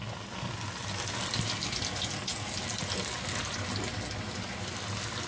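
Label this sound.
frying oil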